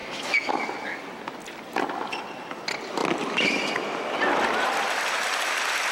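Tennis rackets striking the ball in a hard-court rally, several sharp hits spaced about a second apart, with short shoe squeaks. About four seconds in, crowd applause swells as the point ends.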